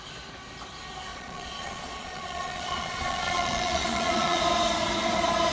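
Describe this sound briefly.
Three coupled Southern Class 377 Electrostar electric units passing close by: wheels rumbling on the rails under a steady whine of several tones.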